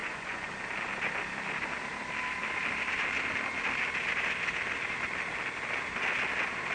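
Go-kart driving at speed on an indoor track, heard from its onboard camera: a steady rushing drone with a thin whine in it, with no sharp events.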